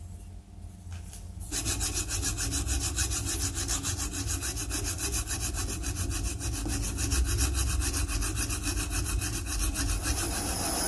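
Hacksaw cutting through a brass lamp's neck, starting about one and a half seconds in and going on in quick, even rasping strokes, several a second. A steady hiss comes up near the end.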